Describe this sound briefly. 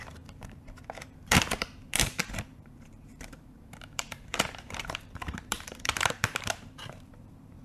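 Plastic and foil packaging crinkling and crumpling in the hands close to the microphone, in irregular runs of crackles with short pauses.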